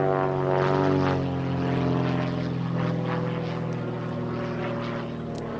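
Super Chipmunk aerobatic plane's piston engine and propeller droning overhead, the pitch sliding down a little early on as it passes, then fading steadily as it flies away.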